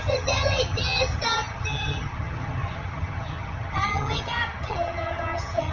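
A young girl singing without clear words in short phrases, with a few held notes near the end, over a steady low hum.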